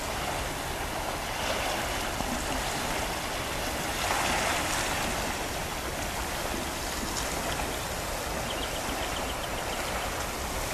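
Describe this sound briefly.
Small waves washing over a rocky shore: a steady hiss of water that swells a few times.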